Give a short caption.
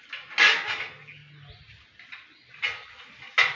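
Stainless-steel railing gate being opened: a few loud metal clanks and rattles, several with a short ring after them.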